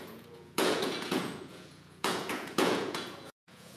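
Boxing gloves punching a heavy bag: about four sharp blows in two quick pairs, each ringing out briefly in the room.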